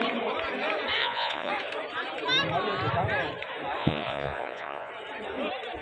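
Chatter of many spectators' voices overlapping, with one short thump about four seconds in.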